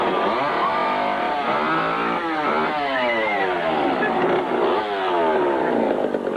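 Two-stroke chainsaw revving up and down over and over, its pitch rising and falling with each blip of the throttle. Near the end it drops to a choppy, lower-speed run.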